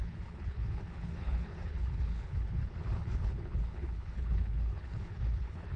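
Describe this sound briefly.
Wind buffeting a bicycle-mounted action camera's microphone while riding, a steady fluttering rumble over the hiss of the rolling tyres.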